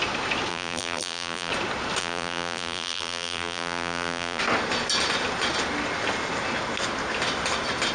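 Scattered soft taps and clicks, a few of them sharper, from a young puppy moving about and nosing up close to the camera.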